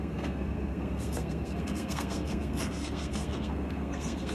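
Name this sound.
paintbrush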